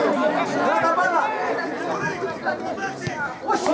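Several voices talking and calling out over one another, the chatter of people watching or playing a football match.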